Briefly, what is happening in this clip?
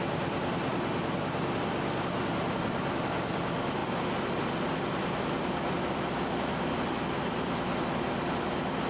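Ship's engine-room machinery running: a loud, steady drone with several constant hums under it and no change in level.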